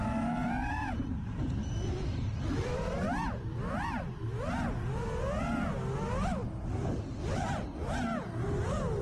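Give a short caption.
FPV quadcopter's motors and propellers whining as heard from its onboard camera, the pitch rising and falling over and over with the throttle.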